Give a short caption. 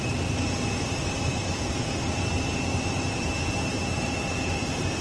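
Steady jet turbine whine with a high fixed tone over a low rumble from an airliner at the gate.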